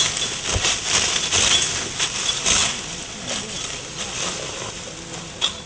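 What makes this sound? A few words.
sickle reaping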